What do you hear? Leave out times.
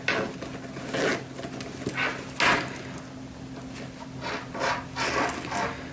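Fabric rustling and small metal clicks as a thin metal bag frame is worked into a fabric channel and sticks instead of sliding in.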